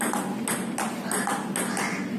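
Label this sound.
table tennis ball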